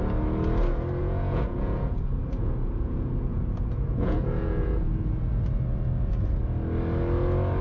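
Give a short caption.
Mercedes C63 AMG's 6.2-litre naturally aspirated V8 under way, heard from the driver's seat.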